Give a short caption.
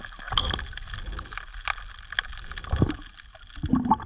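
Underwater water sounds around the camera.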